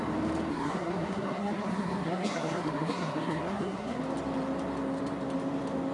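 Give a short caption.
Scania CN113ALB articulated city bus heard from inside the cabin: its diesel engine idles at a standstill.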